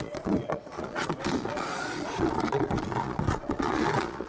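A cardboard box and its packaging being handled and opened close to the microphone: continuous rustling and crinkling with scattered knocks and scrapes.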